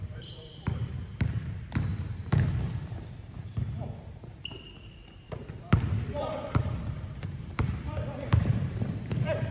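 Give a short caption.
Basketball game in a large gym: a ball bouncing on the hardwood floor, sneakers squeaking in short high chirps, and players calling out, all echoing in the hall.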